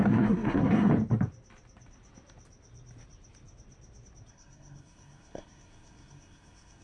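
Cooking oil glugging out of a plastic bottle into an empty aluminium kadhai in a loud burst lasting about a second and a half, then a steady high insect trill.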